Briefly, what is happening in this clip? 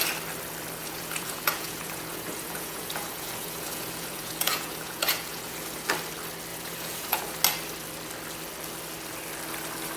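Chicken adobo simmering in its sauce in a frying pan on a gas stove: a steady noise with a low steady hum under it and scattered clicks.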